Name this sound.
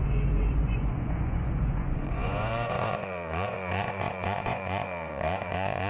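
chainsaw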